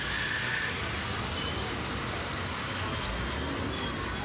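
Steady roadside traffic din: engines of CNG auto-rickshaws and other vehicles running and passing, with a low engine hum underneath.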